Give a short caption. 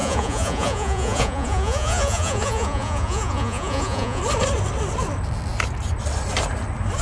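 Axial SCX10 RC crawler's electric motor and gears whining, the pitch wavering up and down as the throttle is worked while it crawls over rocks.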